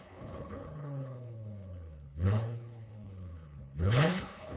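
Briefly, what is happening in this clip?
Range Rover Velar P380's 3.0-litre supercharged V6 breathing through a Fi Exhaust valvetronic cat-back system, free-revved while standing still.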